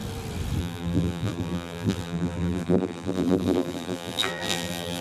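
BMX bike rolling over a concrete skatepark surface, then a sharp metallic clank and scrape as it meets a metal rail near the end.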